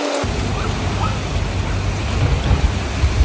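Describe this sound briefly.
Wind noise on the microphone.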